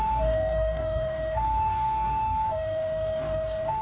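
Railway level-crossing warning alarm sounding, a steady two-tone signal that switches between a lower and a higher pitch about every second, warning of an approaching train.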